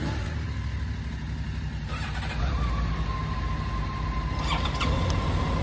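Motorcycle engine running, a steady low rumble.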